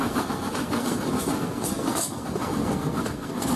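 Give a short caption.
Passenger coach of a steam-hauled train running along the track at speed: a steady rumble of wheels on rail, with a few faint clicks.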